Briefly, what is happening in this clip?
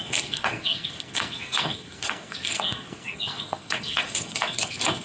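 Kitchen knife slicing red onion on a wooden chopping board.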